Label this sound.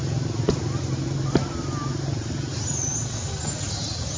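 engine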